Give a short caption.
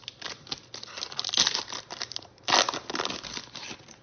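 Foil wrapper of a Donruss Optic basketball card pack crinkling and tearing as it is ripped open by hand.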